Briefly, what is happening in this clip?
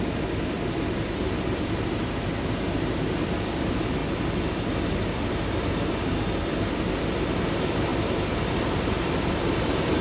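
Diesel engine of a Thaco Forland FC950 4WD truck loaded with acacia wood, running steadily under load on a rough dirt track and growing gradually louder as it approaches.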